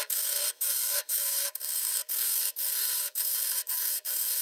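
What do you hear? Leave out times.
Bowl gouge cutting the inside of a spalted maple and mahogany bowl spinning on a lathe.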